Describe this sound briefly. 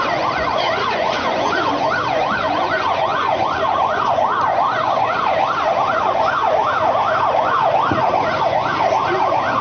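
A vehicle siren: two slow rising-and-falling wails.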